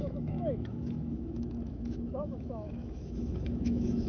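Short, high excited shouts from people sledding, one about half a second in and another about two and a half seconds in, over a steady low rumble of a sled sliding over packed snow.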